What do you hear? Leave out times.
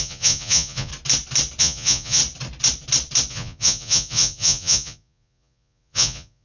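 Keys striking on a Smith-Corona Galaxie Deluxe manual typewriter, with its touch pressure set to low.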